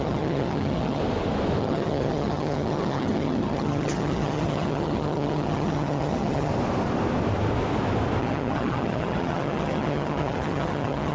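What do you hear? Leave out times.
Fast river water rushing over rocks in white-water rapids, a steady, loud wash of noise.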